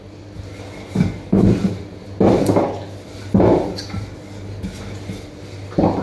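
Household clatter of dishes and utensils: five sharp knocks at uneven intervals, with a faint steady hum underneath.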